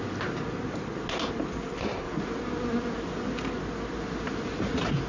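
Honeybees buzzing in an open hive, a steady hum, with two sharp clicks of wooden hive frames being handled about a second and a half and one and a half seconds in.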